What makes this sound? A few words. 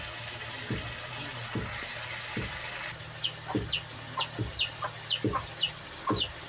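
spatula stirring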